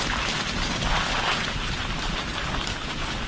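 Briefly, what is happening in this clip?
Bicycle tyres rolling over dry fallen leaves on a dirt trail, a continuous crackling rustle with a low rumble underneath.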